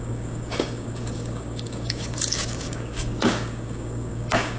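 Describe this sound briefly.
A foil trading-card pack being torn open and crinkled by hand: a few sharp clicks.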